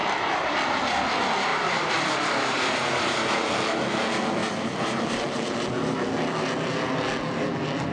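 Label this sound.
jet aircraft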